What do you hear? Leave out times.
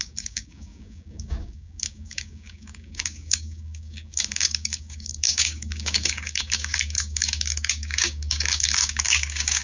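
Packaging handled by hand.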